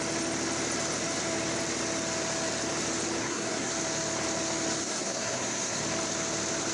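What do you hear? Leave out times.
Zmaj 214 corn picker and the tractor driving it, running steadily while harvesting maize: an even machine drone with a constant hum over a band of hiss.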